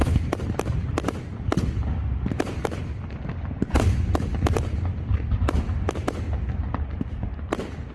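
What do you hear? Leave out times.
Professional fireworks display: a dense, continuous barrage of launches and aerial shell bursts.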